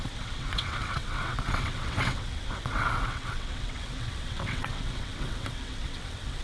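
Soft rubbing and wet squishing at a standard poodle puppy's ear as it is wiped out with a cotton pad after ear cleaner has been massaged in. There are a few short clicks over a steady low rumble.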